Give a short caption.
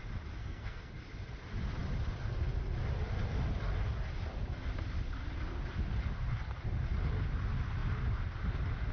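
Wind buffeting a helmet-mounted GoPro's microphone during a downhill ski run, a heavy low rumble with the skis scraping and hissing over the snow.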